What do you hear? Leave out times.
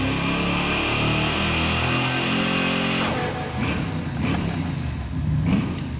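Classic Ford Mustang's engine running hard and steady on a chassis dyno.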